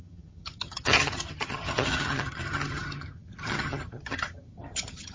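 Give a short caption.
A toy tractor-trailer and its cardboard box being handled: scattered small clicks and rustles.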